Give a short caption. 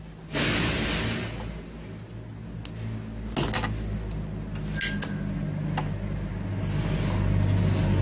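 Spring-loaded desoldering pump (solder sucker) snapping as its plunger is released to draw molten solder off the USB port's joints.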